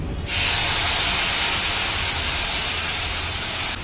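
Loud sizzling from a hot frying pan of stir-fry vegetables on a gas burner, starting suddenly about half a second in as liquid is ladled into the pan. It holds steady and cuts off just before the end.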